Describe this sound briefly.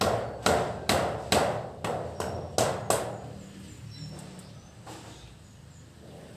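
Hammer nailing a flat metal sheet onto a wooden wall frame.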